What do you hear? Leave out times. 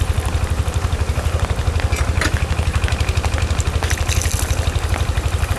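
Steady low engine rumble with a fine, even pulse, like an engine idling, unchanged throughout.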